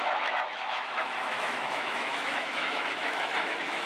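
CF-18 Hornet jet fighter's twin turbofan engines, a loud steady rush of jet noise as it flies past.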